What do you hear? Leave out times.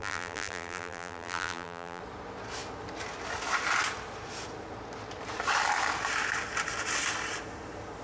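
A cardboard box of dry spaghetti being opened and handled, and dry spaghetti rattling and clattering as it is dropped into a pot of boiling water. It comes in several bursts.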